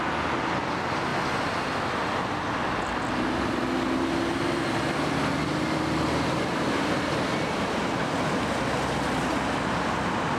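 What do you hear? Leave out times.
Road traffic passing steadily: heavy lorries and cars, engines and tyre noise blending into one constant noise.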